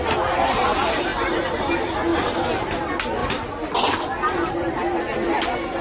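Meat cleaver chopping cow leg bone on a wooden chopping block: a run of sharp chops at uneven intervals, heard over the chatter of voices.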